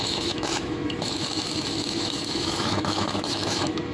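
Electric arc welding with an inverter welder set to 150 A: the arc crackles steadily as a weld is laid on steel.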